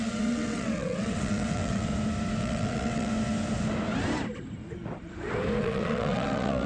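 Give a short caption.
Five-inch Nazgul Evoque 5 FPV freestyle quadcopter's brushless motors and propellers whining, the pitch rising and falling with throttle.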